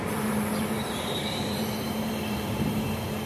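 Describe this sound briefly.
Frecciarossa high-speed train passing through the station at speed close by: a loud rushing run of wheels and air.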